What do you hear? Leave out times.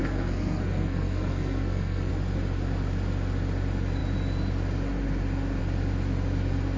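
JCB mini excavator's diesel engine running steadily as it works its boom.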